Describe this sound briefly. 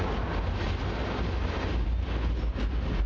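Freight train's TTX flatcars, loaded with wind turbine blades, rolling steadily past: a continuous rumble of steel wheels on rail with frequent short clicks.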